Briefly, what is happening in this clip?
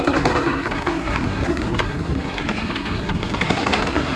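Mountain bike rolling fast down a loose gravel singletrail: tyres crunching over stones and the bike rattling and knocking over bumps, under a steady low rumble of wind on the microphone.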